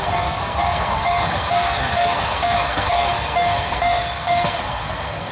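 Japanese level-crossing warning bell ringing about twice a second as the noise of the departed train dies away; the bell stops about four and a half seconds in, the sign that the train has cleared the crossing.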